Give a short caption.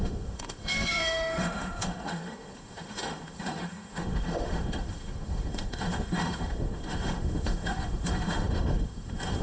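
JCB 3DX backhoe loader's diesel engine running under load while the backhoe digs, with repeated knocks and scrapes from the bucket and arm working the soil.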